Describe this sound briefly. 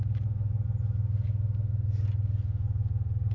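Pickup truck engine idling steadily, with a few light clicks and knocks of metal scrap being handled and tied down in the truck bed.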